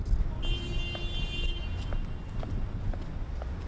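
City street noise: road traffic with a heavy low rumble. A high-pitched ringing tone sounds for about a second near the start.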